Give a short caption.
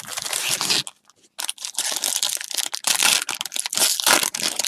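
A cardboard trading-card box is torn open and a baseball card pack wrapper is ripped and crinkled, in repeated bursts of tearing and crinkling.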